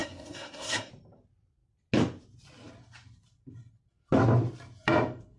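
Metal hand plane taking the last two shaving strokes along the edge of a seasoned 2x4. Then a hard clunk about one and a half seconds in and two loud wooden knocks near the end, as the plane and the board are set down on the saw table.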